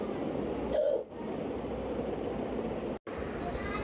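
Steady background noise with one short, loud vocal sound about a second in; the audio cuts out for an instant just after three seconds.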